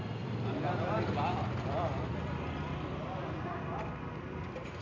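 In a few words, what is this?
traffic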